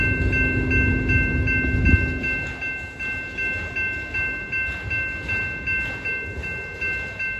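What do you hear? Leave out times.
Freight train of autorack cars rolling past.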